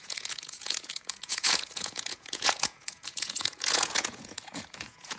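Foil wrapper of an Upper Deck hockey card pack crinkling and tearing as it is ripped open by hand, a dense irregular crackle that stops shortly before the end.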